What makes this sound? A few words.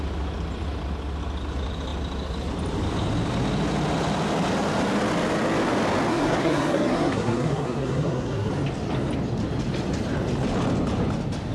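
freight train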